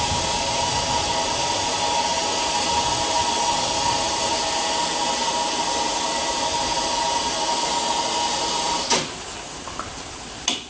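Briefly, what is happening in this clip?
Harzer Schmalspurbahnen steam locomotive 99 6001 blowing off steam.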